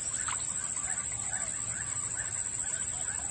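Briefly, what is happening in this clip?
Swamp ambience: a steady high-pitched insect drone with an even pulse, over a busy stream of short, repeated chirping animal calls.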